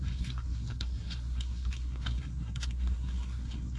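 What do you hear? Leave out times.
People chewing and eating, with irregular small clicks and smacks over a steady low hum.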